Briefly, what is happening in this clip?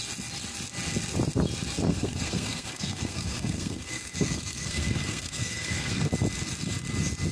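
Stick (shielded metal arc) welding: the electrode arc crackles steadily as the rod burns, over a low, wavering rumble.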